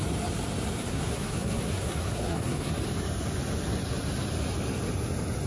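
Hot air balloon's four-coil propane burner firing overhead: a steady rushing blast that holds without a break.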